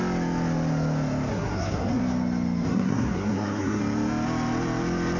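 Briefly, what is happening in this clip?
A stock car's engine heard from inside the cockpit at racing speed.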